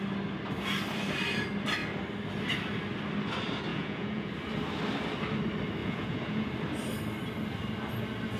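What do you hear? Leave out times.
Freight train's loaded container wagons rolling past: a steady rumble of wheels on rail, broken by irregular clicks and knocks as the wheels cross rail joints. At times the wheels squeal with a faint high ring.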